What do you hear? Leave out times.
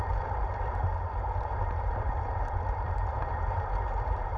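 Steady wind rumble and road noise on a handlebar-mounted GoPro Hero 4 on a moving bicycle, deep and unbroken.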